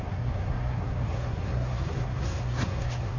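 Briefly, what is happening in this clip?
Steady low hum of a vehicle engine idling.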